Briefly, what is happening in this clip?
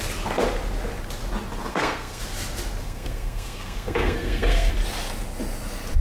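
Sticky lint roller rolled back and forth across a tabletop.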